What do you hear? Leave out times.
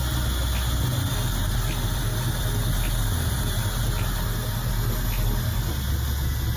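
Volvo Penta 7.4 GSi big-block V8 marine inboard idling steadily with the engine hatch open, an even low rumble.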